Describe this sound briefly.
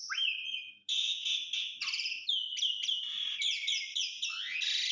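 Javan pied starling (jalak suren) singing: a fast, varied run of whistles, chirps and rising and falling slurs with hardly a pause.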